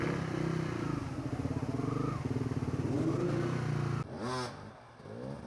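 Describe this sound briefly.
Enduro dirt bike engines revving in uneven bursts as they labour over rough, steep ground.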